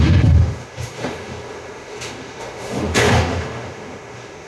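A kitchen drawer being pushed shut, with a heavy thud about half a second in, followed by a softer handling noise about three seconds in.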